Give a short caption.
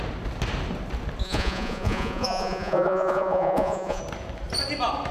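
A basketball bouncing on a hardwood gym floor during live play, with players' voices calling out, all echoing in a large hall.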